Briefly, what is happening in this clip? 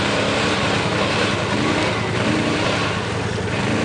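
Arctic Cat side-by-side UTV's engine revving up and down several times while the machine is stuck in deep mud and trying to pull itself out.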